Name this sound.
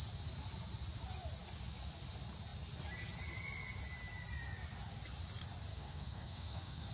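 insects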